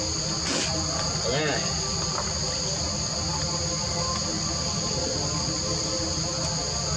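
A steady, high-pitched chorus of forest insects droning on two pitches. About half a second in, a short sharp call cuts through, followed shortly after by a brief warbling call.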